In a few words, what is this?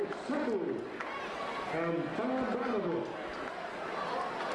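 men shouting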